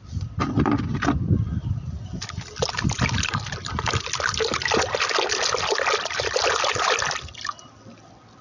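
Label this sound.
water splashing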